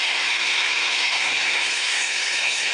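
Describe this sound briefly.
Electric angle grinder with an abrasive disc cutting through a flat steel strip: a loud, steady grinding whine.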